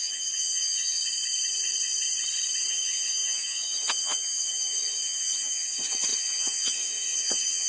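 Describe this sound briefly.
Steady chorus of crickets and other night insects, several high continuous trills layered together, with short brushing and rustling of grass and leaves now and then.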